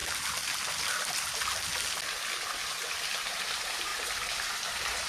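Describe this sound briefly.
Steady fine pattering and trickling of water around the kayak.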